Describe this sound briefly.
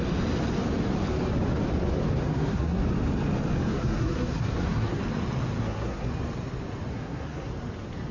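Hess Swisstrolley 5 trolleybuses passing on wet cobblestones.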